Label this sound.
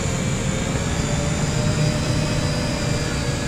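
quadcopter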